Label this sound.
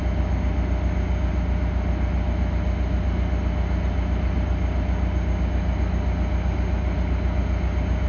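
diesel locomotive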